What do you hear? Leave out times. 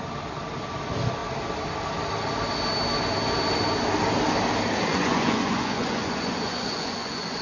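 PKP Class EP07 electric locomotive and its passenger coaches passing along the platform track. The rumble builds as the train comes close.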